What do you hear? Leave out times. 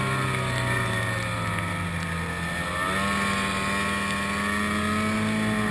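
Snowmobile engine running under throttle through deep powder. Its pitch rises and falls as the throttle is worked.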